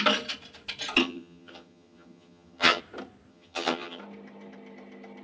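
Mechanical clicking and rattling, then a sharp hit about two and a half seconds in and another about a second later that leaves a steady humming tone.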